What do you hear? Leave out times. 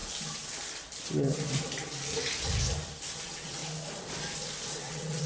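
Water spraying from a hose onto lionesses and a wet concrete floor, a steady hiss, with the low, even hum of the running water-pump motor underneath.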